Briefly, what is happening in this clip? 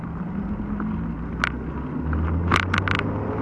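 Mountain bike riding on a paved road, heard through a handlebar-mounted action camera: a steady rumble of tyres and vibration with frequent sharp clicks and knocks from the shaking mount.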